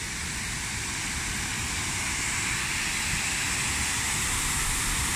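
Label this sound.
waterfall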